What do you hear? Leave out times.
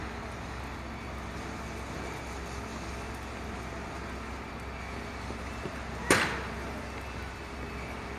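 Construction site noise: a steady low machinery hum under sharp knocks.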